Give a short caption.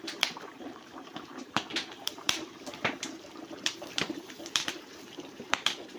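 Open wood fire crackling under cooking pots: irregular sharp pops and snaps over a steady low rush.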